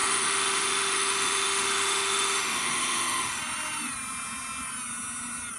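AZ GOGO portable electric nail drill's handpiece motor spinning with a steady high whine. Its speed drops in steps from about two seconds in, and again near the end.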